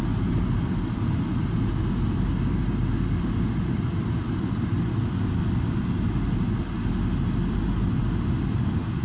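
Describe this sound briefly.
Steady low rumble of a car in motion, heard from inside the cabin: engine and tyre noise with no sudden events.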